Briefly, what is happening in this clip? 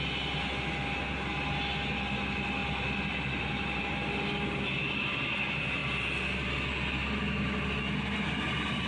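Hyundai 245LR long-reach excavator's diesel engine running hard under load, with a high whine over the engine noise.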